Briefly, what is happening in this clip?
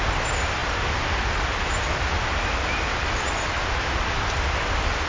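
Steady outdoor background hiss with a low rumble under it, and a few faint, short, high-pitched bird chirps scattered through.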